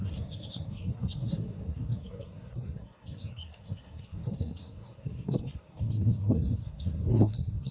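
Female black-capped chickadee giving the raspy, fledgling-like begging call before nesting season: a busy run of short, high chirping notes over a low rumble.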